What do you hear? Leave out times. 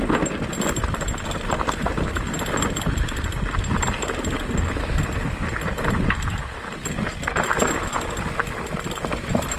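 Mountain bike clattering and rattling over a rough, rocky trail, with many small knocks over a constant rushing rumble.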